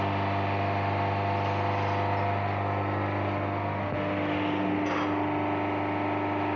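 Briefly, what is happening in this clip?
Honda Stream's four-cylinder engine running steadily at a held, raised speed of about 2000–3000 rpm, the run-up used after a combustion-chamber carbon-cleaner treatment.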